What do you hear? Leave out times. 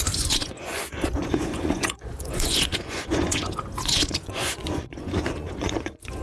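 Close-miked bites into a large sausage coated in cheese sauce.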